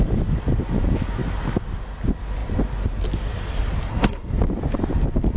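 Wind buffeting the microphone, an uneven low rumble, with a couple of sharp knocks about two seconds and about four seconds in.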